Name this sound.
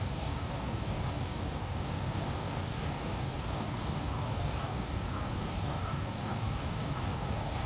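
wind noise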